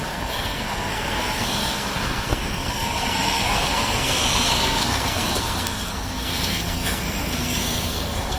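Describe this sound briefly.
Wind rushing over the microphone of a camera riding along on a moving bicycle, a steady low rumble with the bike's rolling noise under it.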